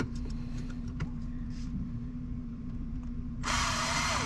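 A few light clicks of handling, then about three and a half seconds in an electric drill starts up and runs, drilling a hole, its whine dipping and then rising in pitch as it bites.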